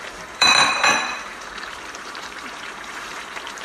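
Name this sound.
pot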